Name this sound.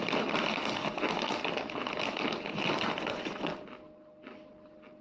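plastic bag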